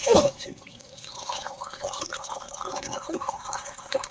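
Water trickling and dripping back into the river from a mesh landing net lifted out with a caught catla inside, with one short loud splash right at the start.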